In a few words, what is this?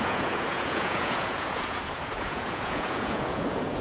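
ocean waves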